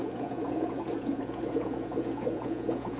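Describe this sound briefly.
Aquarium water bubbling and splashing steadily at the surface, over a steady low hum from the tank's pump.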